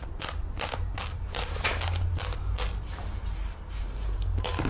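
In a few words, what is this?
chewing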